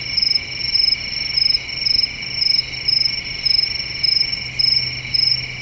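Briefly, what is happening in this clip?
Evening insect chorus in a field.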